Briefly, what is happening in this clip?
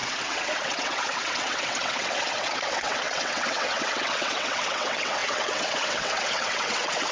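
Small forest brook flowing over rocks and fallen branches, a steady splashing of water.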